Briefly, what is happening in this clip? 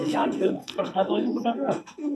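Domestic high flyer pigeons cooing, with people talking in the background.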